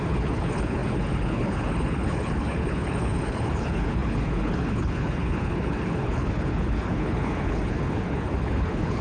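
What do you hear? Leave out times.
Steady railway station platform ambience: an even low rumble with hiss over it, and no distinct events.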